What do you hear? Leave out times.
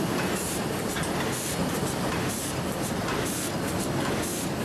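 Huatai HT1500P automatic die cutting and stripping machine running, its sheet feeder taking corrugated board off the pile.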